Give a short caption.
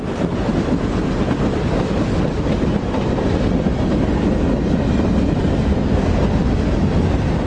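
Freight cars, covered hoppers and tank cars, rolling past at speed: a steady, continuous noise of steel wheels running on the rails.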